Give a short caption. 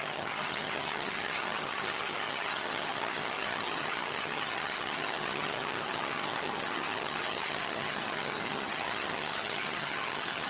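Big Thunder Mountain Railroad mine-train roller coaster rolling through a cave, with a steady loud rattle and rumble of its wheels on the track.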